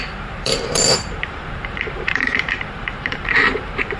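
Metal clinks of a steel adjustable wrench against an e-bike hub motor's threaded freewheel as the freewheel is tightened hard, with a few loud clanks in the first second and then a run of lighter, irregular ticks.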